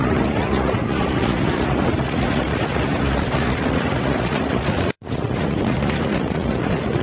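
Heavy wind buffeting the microphone on a moving vehicle, with road and engine rumble underneath. The sound cuts out for an instant a little past four and a half seconds in.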